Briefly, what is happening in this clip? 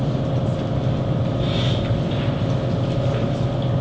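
Steady low room hum with a thin steady tone above it, and a few faint clicks and taps.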